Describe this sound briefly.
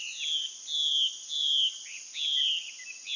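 Songbirds chirping over a steady high hiss.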